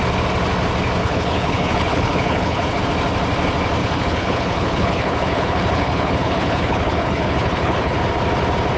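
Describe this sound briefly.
Large marine diesel engines running in a ferry's engine room: a loud, steady, dense machinery drone.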